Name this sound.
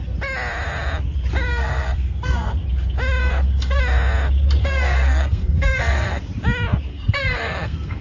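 animal call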